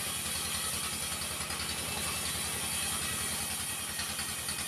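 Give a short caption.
Engine of a small portable log sawmill running steadily at a constant speed, with a steady high hiss above it.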